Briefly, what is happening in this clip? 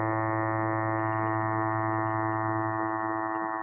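A 110 Hz sawtooth test tone played through a computer speaker: one steady low note with a long stack of evenly spaced overtones.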